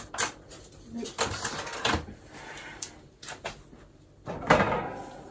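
A series of light clicks and knocks as items are handled and fitted into a wire rat cage, the loudest knock about four and a half seconds in.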